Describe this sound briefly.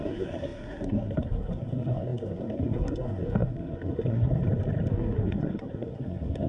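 Underwater noise of a scuba dive.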